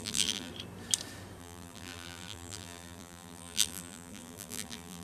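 Light metallic clicks and taps as a grease gun's hose and lock coupler fitting are screwed on and tightened by hand, most of them in the first second, over a steady low hum.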